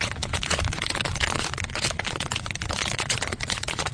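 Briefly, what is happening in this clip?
Heavy fishing reel clicking quickly and irregularly as a hooked fish is fought on a surf rod, over a steady low rumble of wind on the microphone.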